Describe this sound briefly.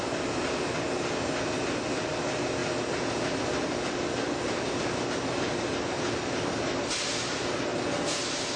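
Machinery of a steam-powered sawmill running.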